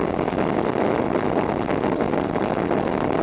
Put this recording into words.
This is the biggest dump of Belgium. There's a leakage in a biogas pipe.